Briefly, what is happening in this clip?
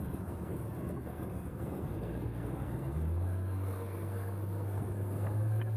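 Suzuki 140 hp outboard motor pushing a speedboat.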